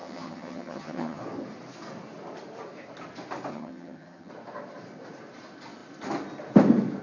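Bowling alley din: a steady rumble of balls rolling down the lanes with scattered pin clatter. A loud crash near the end dies away over about half a second.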